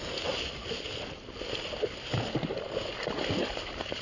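Footsteps and rustling through dry grass, heard close on a body-worn camera's microphone: irregular soft thumps over a steady hiss, a few sharper knocks in the second half.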